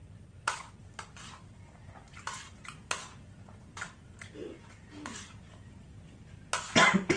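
Metal spoon clicking and scraping against a plastic plate while eating, a scattering of light, separate clicks. Near the end, a much louder rough burst lasting under a second.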